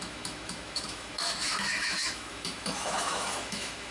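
Metal spoon scraping and clinking against a stainless steel bowl as sweet potato mash is stirred, with a sharp clink about one and a half seconds in and a few more scrapes near the middle.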